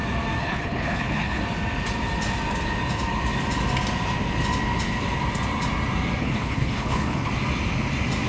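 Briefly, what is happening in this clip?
Steady rumble of an HSL Sm5 Stadler FLIRT electric commuter train running at speed, heard from inside the passenger car, with a faint whine that drifts slowly in pitch.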